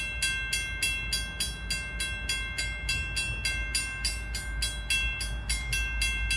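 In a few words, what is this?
crossing bell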